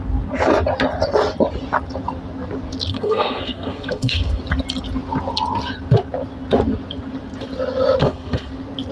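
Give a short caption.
Fingers mashing and mixing rice with egg curry on a steel plate: soft wet squishing and scattered sharp clicks of fingers against the metal, with some chewing.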